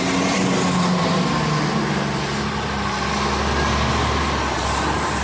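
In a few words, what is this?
garbage truck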